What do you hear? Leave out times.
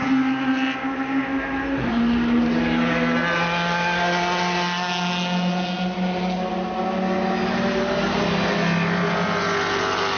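Race car engines running at speed on the circuit, several engine notes overlapping and holding steady.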